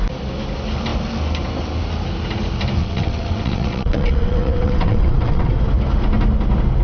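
Daihatsu Hijet Climber mini-truck's 660cc engine running under way on a rough dirt track, heard from inside the cab as a steady low rumble. It gets louder a little after three and a half seconds in, with a sharp knock at that point.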